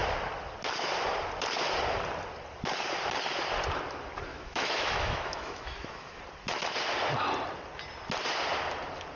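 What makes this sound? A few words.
pistol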